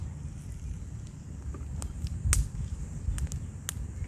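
Open wood fire crackling: scattered sharp pops and snaps, the loudest about two and a half seconds in, over a low rumble.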